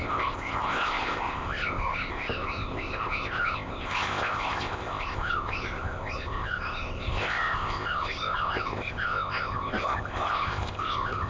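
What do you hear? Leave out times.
A large flock of birds calling continuously, many short overlapping honk-like calls at once.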